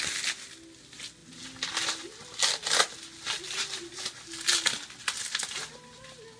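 Plastic wrapping on a K-pop CD album crinkling and tearing as it is opened, in irregular rustling bursts, loudest about three seconds in.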